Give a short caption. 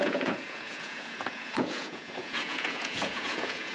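Camp knife chopping vegetables and herbs on a wooden cutting board.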